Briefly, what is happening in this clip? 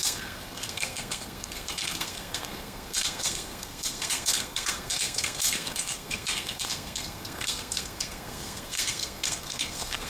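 Typing on a computer keyboard: faint, irregular runs of keystrokes with short pauses between them.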